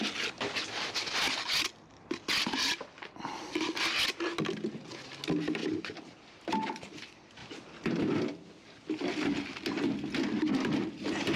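A Bauker electric breaker and its steel chisel bits being handled in their metal carry case: irregular metal clanks, knocks and rattles as the tool and bits are shifted about.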